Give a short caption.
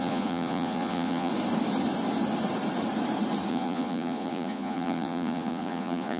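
Vishal 435 combine harvester's diesel engine running steadily while it unloads wheat grain through its unloading auger into a trolley.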